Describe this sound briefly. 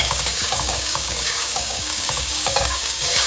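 Chopped onions, whole spices and ground spices sizzling in hot oil while a wooden spatula stirs and scrapes them around a nonstick pan.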